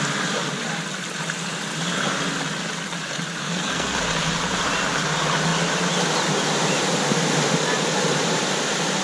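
Land Rover Defender Td5 five-cylinder diesel heard faintly from a distance as it drives away through mud, a low steady hum under a steady rushing noise that grows a little louder about four seconds in.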